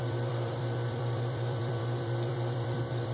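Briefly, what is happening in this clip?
A steady low hum, with faint scraping from a small hand tubing cutter being turned around a quarter-inch copper tube clamped in a vise.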